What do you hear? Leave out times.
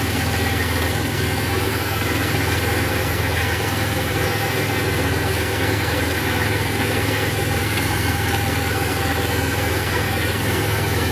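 Yanmar YM1300 compact tractor's diesel engine running steadily under load, driving a rotary mower through grass, heard from inside the cab.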